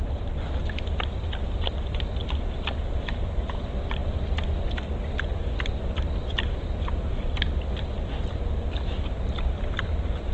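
Wild boar chewing and crunching bait: quick, irregular crunches over a steady low rumble.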